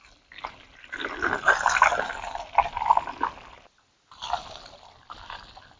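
Hot oil sizzling and crackling around breaded chicken Kievs deep-frying in a Dutch oven; faint and uneven, coming and going over a few seconds.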